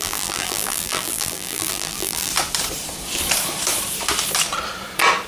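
Whiteboard duster wiping a whiteboard: quick, irregular rubbing strokes, several a second, with one louder short sound near the end.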